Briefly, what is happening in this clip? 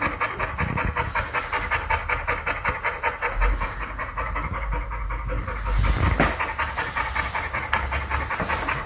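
Mixed-breed boxer-type dog panting in a steady, quick rhythm of breaths.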